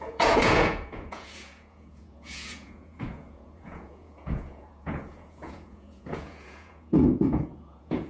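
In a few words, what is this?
footsteps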